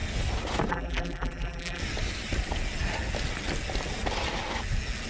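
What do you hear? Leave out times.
Mountain bike ridden fast down a dirt trail: tyres rolling over dirt and rocks.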